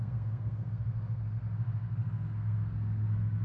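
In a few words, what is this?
engine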